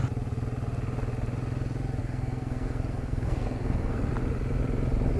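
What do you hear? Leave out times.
Motorcycle engine idling steadily.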